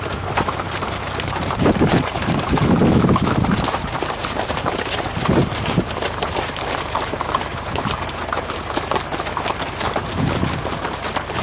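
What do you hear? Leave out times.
A herd of horses walking past on an asphalt road, many hooves clopping unevenly.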